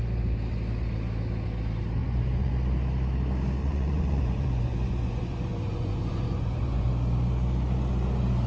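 Steady low mechanical hum, growing a little louder over the last few seconds.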